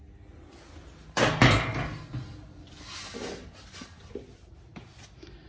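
Metal door of an electrical switchboard cabinet shut with a loud double bang about a second in, followed by softer handling noise and a few light clicks.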